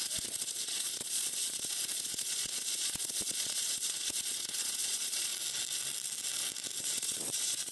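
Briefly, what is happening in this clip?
Shielded metal arc (stick) welding: after several sharp metallic clicks.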